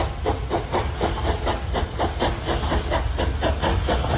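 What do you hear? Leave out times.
Bulleid three-cylinder light Pacific steam locomotive 21C127 pulling a train away: a rapid, even chuff of exhaust beats over a steady hiss of steam, the beats coming quicker and growing louder as the engine draws near.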